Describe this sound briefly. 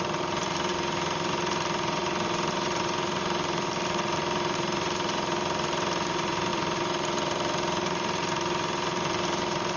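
Steady, unchanging machine hum with hiss and two constant tones, the same through every change of scene: noise added in the transfer of silent 8mm film, not the sound of the trains.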